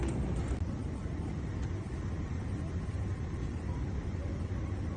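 Steady low rumble and hiss inside an airliner cabin. A few light clicks come in the first second.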